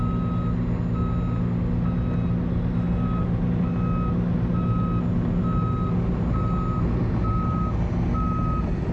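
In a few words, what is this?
backup alarm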